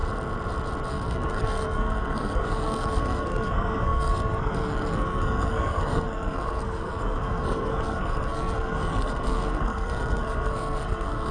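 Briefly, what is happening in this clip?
Electric motor and propeller of a Micro Interceptor RC plane whining at a steady pitch, heard through its on-board camera, with wind rumbling over the microphone in 11 mph wind.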